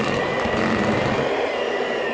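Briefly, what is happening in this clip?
Electric hand mixer running continuously, its motor whine wavering slightly in pitch as the beaters work through a thick batter of oil, melted butter and dry ingredients in a plastic bowl.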